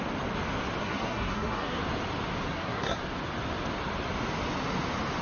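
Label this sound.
waterfall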